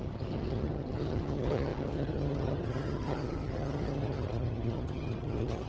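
Autorack freight cars rolling slowly past on the rails: a steady low rumble of wheels on track.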